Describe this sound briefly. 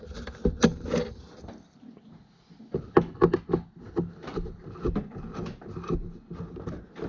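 Phillips screwdriver backing out the small screws on metal offset clips on the back of a wooden picture frame: scattered metal clicks, scrapes and knocks as the screws turn and the clips are swung aside.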